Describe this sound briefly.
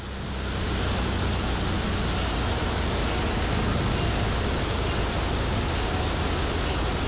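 Steady in-flight drone of a Maule M-5 light single-engine plane.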